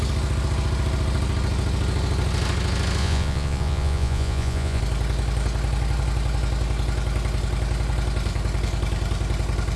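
2011 Harley-Davidson Street Glide's Twin Cam V-twin firing up on its first start with freshly fitted S&S Power Tune dual headers and slip-on mufflers. It catches right at the start and settles into a steady, even idle.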